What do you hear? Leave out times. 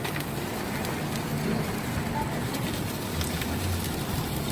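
Pork sausages sizzling and crackling on a charcoal grill, a steady hiss with small pops.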